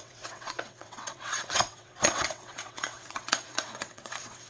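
Kitchen gadgets and their packaging being handled: a run of light clicks, clatters and rubbing, with a couple of sharper knocks about two seconds in.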